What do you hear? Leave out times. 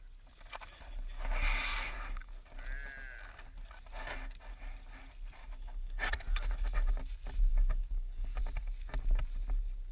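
Wind rumbling on the microphone.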